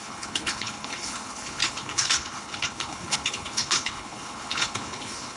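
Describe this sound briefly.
Typing on a laptop keyboard: quick, irregular key clicks with a few louder taps scattered through.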